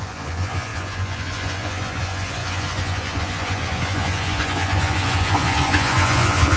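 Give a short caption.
Water running from a pipe spout into a wooden trough, a steady splashing trickle that swells louder, drops back and swells again.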